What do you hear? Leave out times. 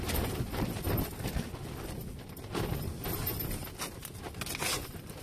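Irregular light knocks, clicks and rustling over a low rumble: an angler moving about and handling gear at an ice hole inside an ice-fishing tent.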